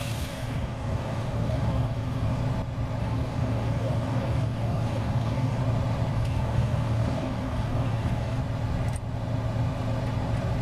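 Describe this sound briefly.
Portable fan running with a steady hum.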